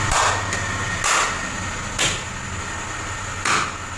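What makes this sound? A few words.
dough slapping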